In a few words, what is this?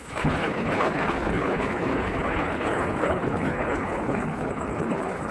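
thunder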